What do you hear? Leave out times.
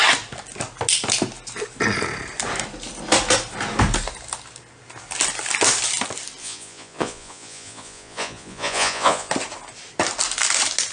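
Plastic wrap on sealed Topps Composite trading-card boxes being ripped and peeled off, with cardboard boxes rubbing and sliding as they are handled.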